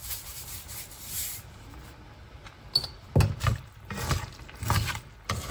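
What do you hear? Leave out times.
Sliced cabbage and vegetables stir-fried in a nonstick pan.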